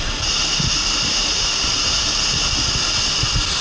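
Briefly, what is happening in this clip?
Steady rushing roar of a creek waterfall, with wind buffeting the microphone in low thumps.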